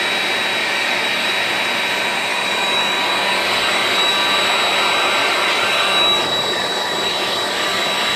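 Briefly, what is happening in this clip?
Handheld hair dryer running steadily.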